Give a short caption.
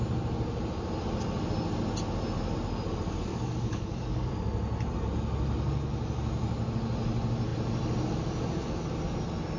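Semi truck's diesel engine running under way, heard from inside the cab. The engine note dips and comes back a few times as the truck works through its gears, with a faint high whistle rising and falling along with it.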